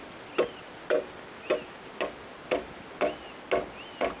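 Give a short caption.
Replica medieval axe chopping into a wooden beam to cut a tenon cheek.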